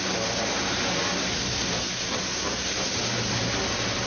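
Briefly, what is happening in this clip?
Steady hiss of high-pressure water jets spraying inside a COMMANDO Rotawash slat washer as a plastic roadway panel passes through, with a low steady hum underneath.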